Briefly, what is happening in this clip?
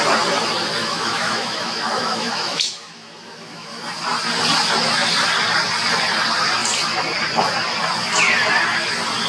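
Outdoor ambience.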